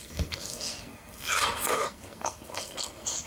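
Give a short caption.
Eating sounds of two people eating rice and curry by hand.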